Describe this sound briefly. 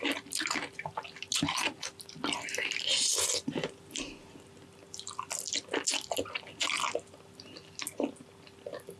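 Close-up chewing and lip-smacking on braised pig's trotters: a dense, irregular run of wet clicks and smacks of mouth and teeth working the sticky skin, tendon and small bones.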